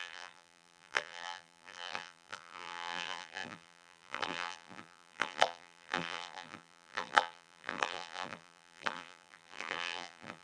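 A metal spoon stirring and scraping thick hot-process soap paste in a ceramic crock pot insert, with sharp clinks of the spoon against the pot about once a second between scraping strokes. The sound is the mixing of crumbled old salt-bar soap into the freshly cooked batch.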